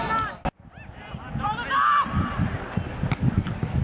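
Short shouted calls from men, one near the start and a louder one about two seconds in, over a constant low rumble of wind on the microphone. The sound cuts out for a moment just under a second in.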